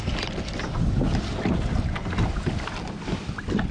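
Wind buffeting the microphone on a kayak, a gusty low rumble, with water lapping and small irregular knocks and clicks from handling gear on the boat.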